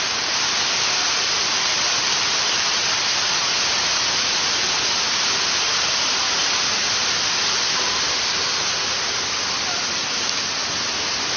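Steady rush of running water: an even hiss that stays level throughout.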